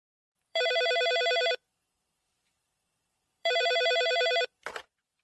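A telephone ringing twice, each ring about a second long with a fast warble, followed by a short click near the end.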